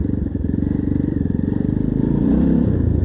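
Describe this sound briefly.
Honda XR 150's single-cylinder four-stroke engine running while the bike is ridden slowly.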